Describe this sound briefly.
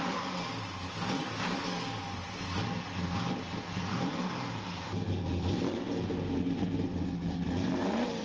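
Chevrolet Chevelle SS's V8 engine, just started off a jump pack, revved over and over, its pitch rising and falling with each blip.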